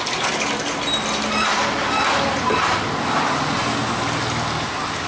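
Water glugging out of an upturned plastic bottle into a stainless steel pot, with a few sharp crackles from the thin plastic bottle as it is handled, then water poured from a steel jug back into the bottle.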